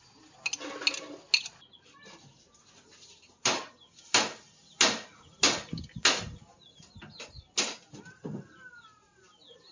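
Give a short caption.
A series of sharp metal clinks from a spoon against the aluminium wok and plate.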